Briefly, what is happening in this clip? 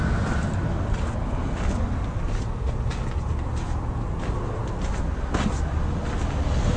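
Footsteps on gravel under a steady low rumble.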